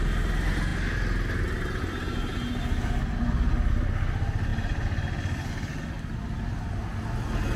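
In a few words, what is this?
road traffic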